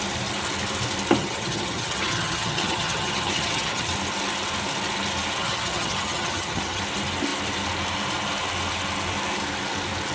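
Thick, reduced fish curry bubbling and sizzling in a pan as it simmers down, with a wooden spatula moving through it. A single light knock about a second in.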